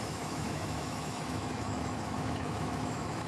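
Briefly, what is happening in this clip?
Belt-driven metal-spinning lathe running steadily while a long hand-levered spinning tool presses sheet steel against the turning form.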